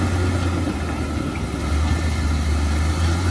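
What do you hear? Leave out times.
Diesel engines of Caterpillar 320C excavators and a crawler bulldozer running under work as they dig and push mud.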